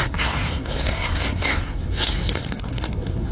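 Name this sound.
aluminium foil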